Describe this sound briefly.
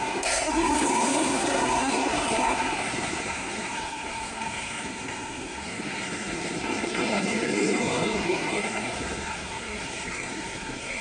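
EP2K electric locomotive and its passenger coaches passing close at speed.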